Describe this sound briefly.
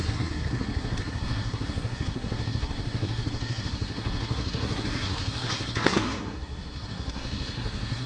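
Kawasaki dirt bike's engine running as it is ridden, revving up and easing off several times.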